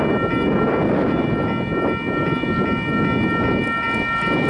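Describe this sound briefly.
Railroad grade-crossing warning bell ringing steadily as the crossing activates, over a loud rumble of wind on the microphone.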